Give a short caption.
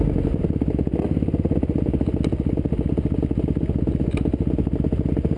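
Dirt bike engine being ridden on a rough trail, its pitch rising and falling repeatedly with the throttle, with scattered clattering knocks from the bike over the bumps.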